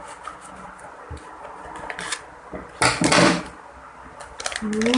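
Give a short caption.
Scissors snipping through the top of a plastic face-mask sachet: scattered sharp blade clicks.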